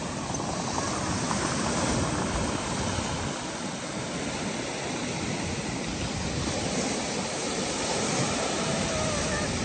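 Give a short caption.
Ocean surf breaking and washing over a wet concrete slipway, with wind buffeting the microphone in a steady, uneven rumble.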